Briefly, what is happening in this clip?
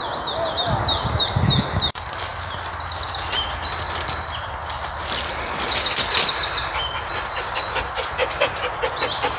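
Several songbirds singing in woodland, phrase after phrase of quick, sliding high notes, with a low rumble underneath.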